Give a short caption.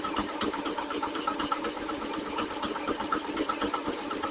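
Power hacksaw running steadily, its bow frame stroking the blade back and forth as it cuts through a bundle of clamped steel bars.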